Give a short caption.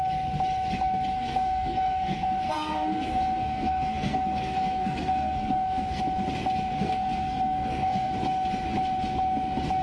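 Railway level-crossing warning alarm sounding one steady high tone while a KRL Commuter Line electric train rolls through the crossing, its wheels rumbling on the rails.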